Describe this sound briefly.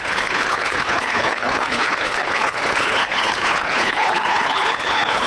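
Sustained audience applause, many hands clapping steadily after an orchestra performance, with voices calling out here and there through it.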